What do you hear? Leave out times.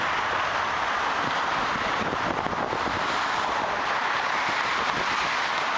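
Steady noise of car traffic crossing the Golden Gate Bridge, a constant rush of tyres on the roadway, with wind buffeting the microphone.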